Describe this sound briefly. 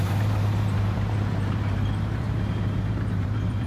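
Heavy diesel dump truck engines running with a steady low drone while rock and dirt rush out of a raised tipper bed.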